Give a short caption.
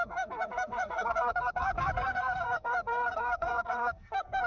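A large flock of snow geese calling overhead, a dense, continuous chorus of honks, with wind rumbling on the microphone.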